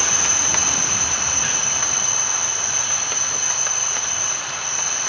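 Nocturnal rainforest insect chorus: a steady, high-pitched continuous trill with fainter higher and lower tones layered beneath it.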